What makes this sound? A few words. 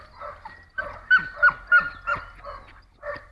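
dog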